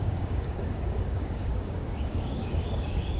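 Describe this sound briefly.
Creek water running and rippling steadily.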